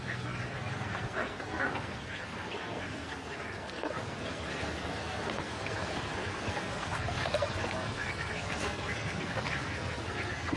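A flock of domestic ducklings peeping, many short, high calls overlapping without a break.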